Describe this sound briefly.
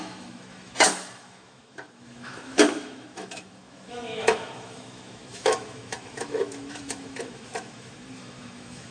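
Irregular clicks, taps and metallic knocks of hands fitting and handling parts inside a dermabrasion suction machine's sheet-metal cabinet.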